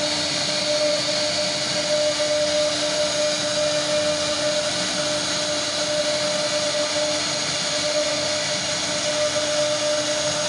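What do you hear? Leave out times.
CNC router spindle running steadily while its fine carving bit cuts a relief into a wooden board: a steady whine over the hiss of the cut.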